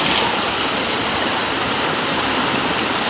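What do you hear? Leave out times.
Shallow river running steadily over rocks and stones.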